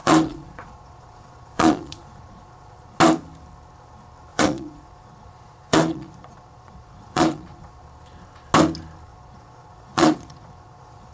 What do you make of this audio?
Sound effects > Objects / House appliances
TOONImpt-Blue Snowball Microphone, CU Hits, Full Plastic Water Bottle Nicholas Judy TDC
Full plastic water bottle hits.